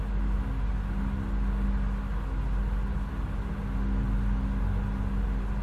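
A steady low hum with an even background hiss, unchanging throughout, with no distinct events.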